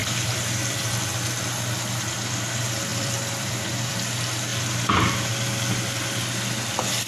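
Chicken and tomato sauce sizzling in a pot on the stove as the blended tomato sauce is poured in and stirred with a wooden spatula. A single sharp knock comes about five seconds in, with a couple of light clicks shortly after.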